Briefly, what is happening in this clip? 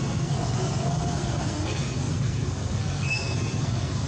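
A motor running steadily in a low, even drone.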